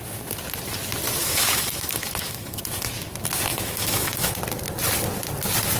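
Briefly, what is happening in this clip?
Bonfire of dry straw and stalks crackling.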